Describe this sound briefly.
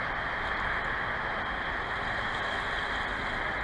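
Steady rushing noise of wind and water, even throughout with no distinct events.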